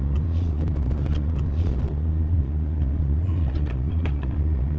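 Steady low machinery hum on a rooftop, with plastic clicks and rattles from a bucket-lid tool organizer being handled. A quick run of ratcheting clicks comes about half a second in, and a few single clicks follow around three and a half seconds in.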